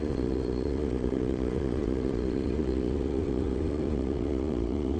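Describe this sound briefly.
Motorcycle engine running steadily at even revs while riding along, with a constant low rumble and no revving.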